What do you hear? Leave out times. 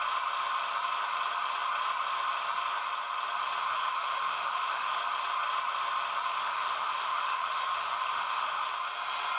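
HO-scale model diesel locomotive and freight cars running on model track: a steady whirring rattle of the small motor and the wheels on the rails.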